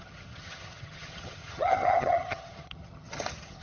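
A small dog gives a short, high whining yelp about two seconds in, then a couple of soft scuffs follow.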